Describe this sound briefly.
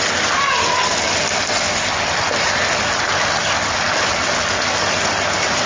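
Cubes of pork belly sizzling in sauce in a wok: a steady hiss, with the occasional soft scrape and clack of a spatula turning the pieces.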